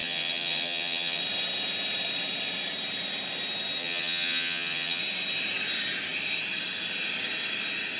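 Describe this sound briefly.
Stick vacuum cleaner running on carpet: a steady motor whine with airflow rush.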